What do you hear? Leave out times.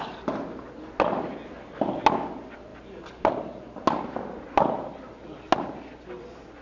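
Padel rally.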